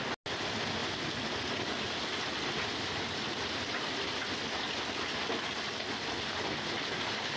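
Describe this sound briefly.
Heavy hail and rain pelting down in a dense, loud, steady clatter, drumming on the garage roof overhead.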